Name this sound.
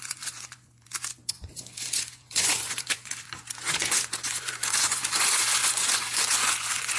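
paper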